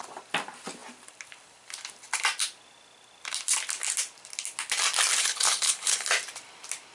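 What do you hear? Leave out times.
Plastic snack wrapper crinkling and rustling as it is handled and opened: scattered crackles.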